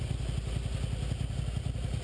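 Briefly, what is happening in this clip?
Suzuki SV650's V-twin engine running steadily at low speed and idle.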